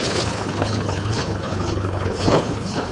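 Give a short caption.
Land Rover Discovery's engine running steadily at low revs.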